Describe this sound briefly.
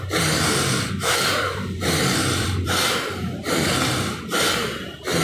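A man's forceful pranayama breathing through the nose: a few slow, deep breaths.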